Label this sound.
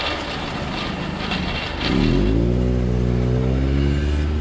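car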